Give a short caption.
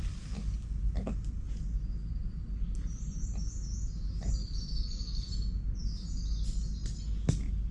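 Forest ambience.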